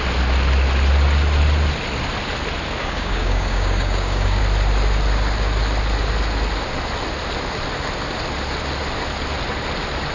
At the roadside, Traffic Sound, Fishpond, waterwheel sound
Sony PCM D50+ Soundman OKM II